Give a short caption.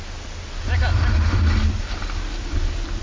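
Low, uneven rumble of wind buffeting a car-mounted action camera's microphone.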